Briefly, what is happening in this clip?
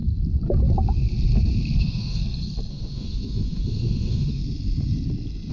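Shallow surf heard through an underwater camera: a muffled, churning low rumble of moving water with a steady high hiss, and a few sharp clicks of shingle pebbles knocking together.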